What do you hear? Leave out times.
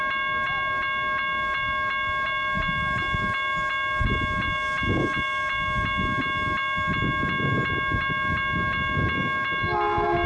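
A grade-crossing warning bell rings steadily while a diesel locomotive running light rumbles closer.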